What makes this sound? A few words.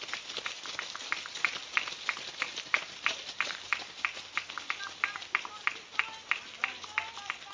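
footsteps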